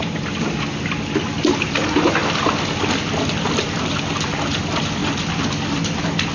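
Water dripping and trickling back into a metal pot as a fine nylon mesh net holding fish spawn is lifted and drained, with many small irregular splashes.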